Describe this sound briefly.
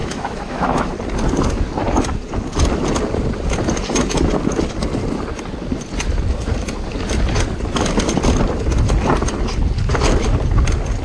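Mountain bike descending a rough dirt trail: tyres rolling over dirt and roots with frequent rattles and knocks from the bike.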